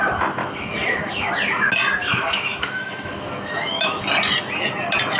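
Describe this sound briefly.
A metal spoon clinking and scraping on a plate while scooping rice, with several sharp clinks spread through.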